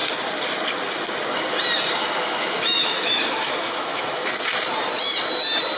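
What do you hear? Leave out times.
Small birds calling in woodland: a few short, high, arched chirps scattered over a steady outdoor hiss.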